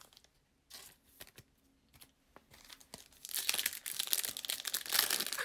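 Crinkly wrapper of a 2020 Select Football card pack being torn open and crumpled in the hands. It is loud and crackly from about three seconds in, after a few faint taps.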